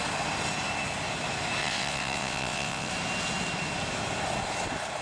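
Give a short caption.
Krone Big X 700 forage harvester chopping maize under load: a loud, steady heavy-machine running noise with a high, steady whine on top.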